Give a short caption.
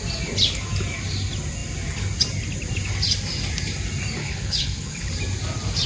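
Outdoor rural ambience: scattered short bird chirps and calls.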